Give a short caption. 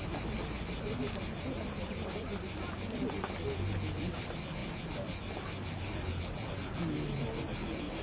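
Steady high-pitched chirring of insects, with a fast, even pulse.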